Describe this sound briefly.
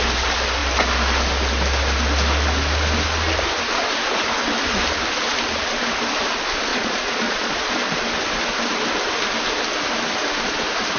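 Small waterfall pouring into a shallow rocky pool: a steady, even rush and splash of falling water.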